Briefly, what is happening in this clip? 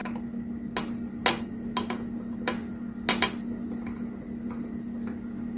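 Small machined steel vise parts clinking and clicking against each other as they are test-fitted by hand.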